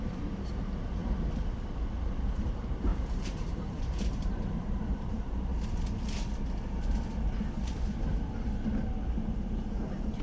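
Inside the passenger cabin of a JR West electric commuter train on the move: a steady running rumble with a few sharp clicks from the wheels, and a faint motor whine slowly falling in pitch.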